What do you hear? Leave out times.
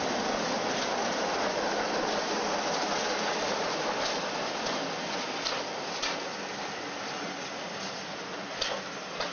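A heritage diesel locomotive passing under power with a rake of coaches.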